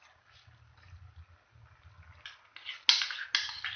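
A metal spoon scraping thick whisked curd off a small bowl into a pan of masala: a few short wet scrapes and clinks, starting about two and a half seconds in and loudest near the end.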